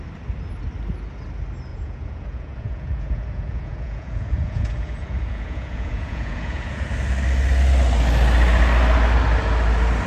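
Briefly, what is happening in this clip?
Jet airliner landing.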